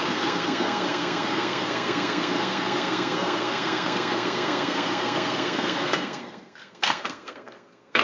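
Food processor motor running steadily, blending a thick green pepper-and-herb sauce, then switched off about five and a half seconds in and spinning down. A few plastic clicks and knocks follow as the feed-tube pusher is lifted out, the loudest near the end.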